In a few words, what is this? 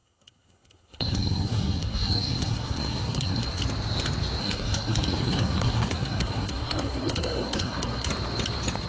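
motorcycle engine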